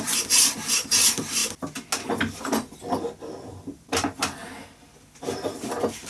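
Metal hand plane shaving a wooden knife handle thinner in quick repeated strokes, about four a second. The strokes stop for a couple of seconds past the middle, with one knock, then start again near the end.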